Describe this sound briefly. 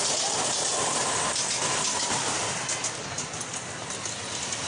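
Amusement-park ride train rolling along its track.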